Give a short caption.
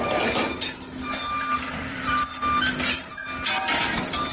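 An engine running with a backup alarm beeping over and over, the sound of machinery reversing, with scattered knocks and clanks.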